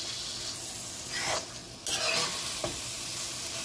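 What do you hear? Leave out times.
Carrot mash frying in a nonstick pan, with a steady sizzle while a spatula stirs and scrapes through it, now and then clicking sharply against the pan.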